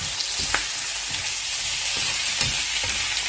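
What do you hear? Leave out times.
Whole shell-on shrimp sizzling in butter and garlic in a nonstick frying pan, stirred with a slotted spatula that knocks against the pan a few times.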